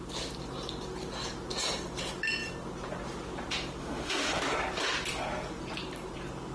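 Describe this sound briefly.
Chopsticks clicking and scraping against white bowls of noodles, a couple of the clinks ringing briefly.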